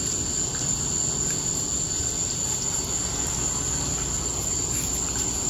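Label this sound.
cricket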